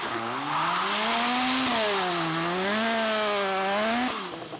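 Mazda RX-7 FC's rotary engine held high in the revs through a drift, its pitch rising and falling as the throttle is worked, over the hiss of the spinning rear tyres. The sound cuts off suddenly a little after four seconds in.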